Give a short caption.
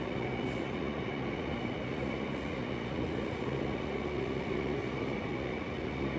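Seoul Subway Line 9 electric train running at speed, heard from inside the passenger car: a steady, even rumble of wheels on rail and air noise, with a thin high steady whine over it.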